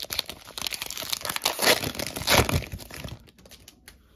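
Plastic wrapper of a football trading card pack crinkling and tearing as it is ripped open by hand, loudest about two seconds in and dying away near the end.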